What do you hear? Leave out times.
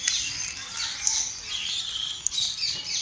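Many small birds chirping at once, short high chirps and quick falling notes overlapping throughout, over a low rumble.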